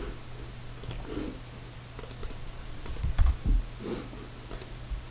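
Computer mouse clicks: a sharp one at the start, then a few more about three seconds in, over a faint steady low hum.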